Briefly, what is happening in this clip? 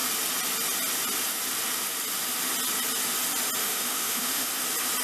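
Kitchen tap running steadily into a plastic bowl in a stainless steel sink, the stream landing on a block of dried rice noodles and filling the bowl with water to soak them.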